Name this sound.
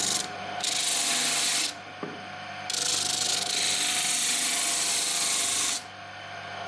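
disc sander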